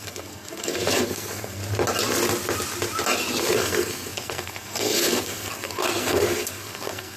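Metal spoon stirring and scraping rice, lentils and meat in a hot metal pot, in irregular strokes about once a second, with frying sizzle underneath.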